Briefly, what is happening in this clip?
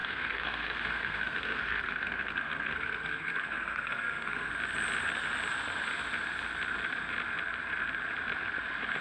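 Steady rushing of wind on the microphone and bicycle tyre noise on a wet road while riding.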